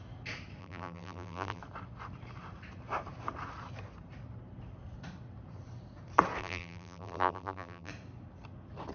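Paper instruction booklet being handled, its pages rustling, with a page turned over about six seconds in; a sharp snap of paper at that moment is the loudest sound.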